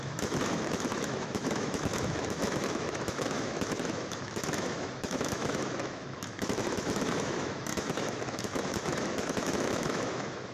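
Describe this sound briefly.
Aerial fireworks bursting in quick succession, one report running into the next in a dense, loud, near-continuous barrage.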